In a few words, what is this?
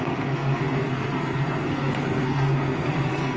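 boiling syrup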